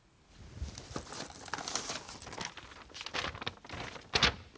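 A large sheet of brown paper being unfolded and handled, rustling and crinkling irregularly, with a sharper crackle near the end.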